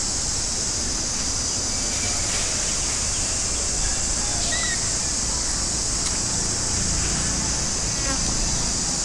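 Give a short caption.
Steady, high-pitched drone of an insect chorus, unbroken throughout, over a faint low rumble of ambient noise.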